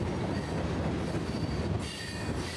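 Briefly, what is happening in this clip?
Freight cars rolling past close by: a steady loud rumble and rattle of steel wheels on rail, with a thin high wheel squeal that comes and goes.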